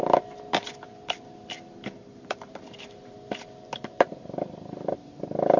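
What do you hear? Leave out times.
Olivine green sand being rammed into a wooden mold frame with a hand rammer: a run of sharp taps and knocks.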